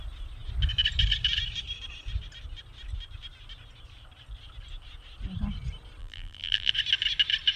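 Frogs calling in a chorus of rapid pulsed trills, in two bouts: one about a second in, and a louder one near the end.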